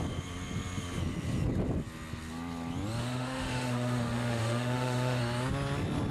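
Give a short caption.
Small petrol engine of a mini power tiller (cultivator) running hard.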